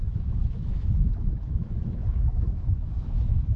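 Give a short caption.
Wind buffeting the microphone in a steady low rumble, over water rushing and splashing along the hull of a sailboat under way.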